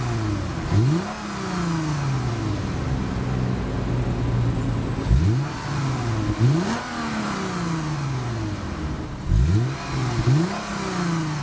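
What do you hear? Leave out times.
2013 Lexus GS350 F-Sport's 3.5-litre V6 revved in park, each rev rising and falling back to idle. It has the pronounced tone of the F-Sport's tuned exhaust, bringing out a little V8 flavour. A few spaced revs are heard from inside the cabin.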